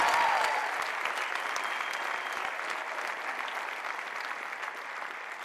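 A large audience applauding, with a few cheers at the start. The clapping is loudest at the beginning and slowly dies down.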